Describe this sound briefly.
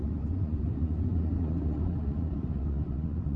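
Tunnel car wash machinery heard from inside the car.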